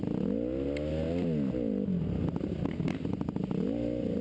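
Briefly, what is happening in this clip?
Honda CRF450R's single-cylinder four-stroke engine running hard under the rider, revving up and dropping back again and again as the dirt bike accelerates and shifts along the trail.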